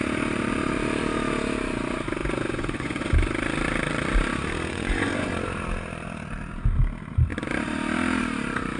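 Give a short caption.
Honda XR 250 Tornado's single-cylinder four-stroke engine running under throttle on a steep, rutted dirt climb.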